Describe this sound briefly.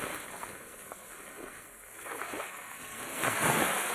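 Waves breaking and washing up on a sandy, rocky shore.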